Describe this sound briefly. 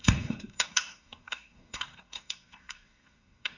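Irregular clicks and taps of a thin metal rod and fingers handling the red plastic engine cover of a petrol core drill, with a few dull knocks.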